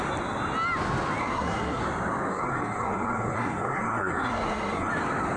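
Sea surf breaking and shallow waves washing over sand, a steady rushing noise with some wind on the microphone. A few faint, short high calls come through about half a second in and again later.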